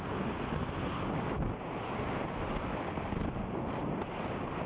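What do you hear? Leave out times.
Steady wind rushing over the microphone of a powered paraglider in flight, with no engine heard: the paramotor's engine has quit and the wing is gliding.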